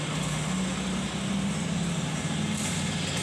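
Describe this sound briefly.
Electric arc welding on a steel window trellis: a steady crackling hiss with a low hum underneath, and a few sharp cracks.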